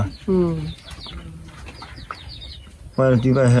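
Two people talking in low voices, with a pause of about two seconds in the middle where only faint background sound remains.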